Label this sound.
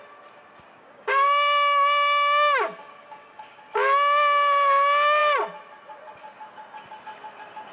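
shofar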